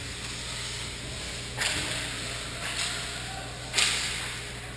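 Ice hockey rink sound during play: a steady low hum in a large echoing hall, broken twice by a sudden sharp sound that trails off in a hiss, about two seconds in and again about four seconds in.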